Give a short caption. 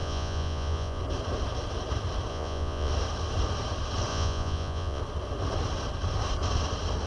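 Strong wind buffeting the microphone in a steady low rumble, over small waves splashing and lapping against a concrete bank.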